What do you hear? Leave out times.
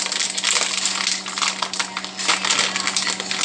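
Plastic snack packet crinkling and crackling as it is squeezed and worked open, with chocolate-covered raisins tipped out of it into a plastic mixing bowl. A steady low hum runs underneath.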